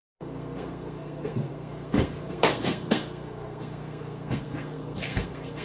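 About half a dozen knocks and clunks of objects being handled at a kitchen counter, the loudest a little over two and a half seconds in, over a steady low hum of room tone.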